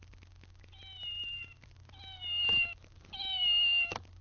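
Build-A-Bear stuffed cat's sound chip playing a recorded meow three times as the toy is hit, each meow under a second long and gently falling in pitch. Sharp knocks from the hits come near the end of the second and third meows.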